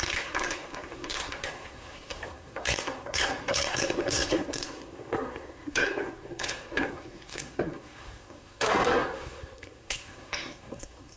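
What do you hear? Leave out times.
Hand ratchet clicking on a motorcycle's rear shock mounting bolts, in several runs of quick clicks.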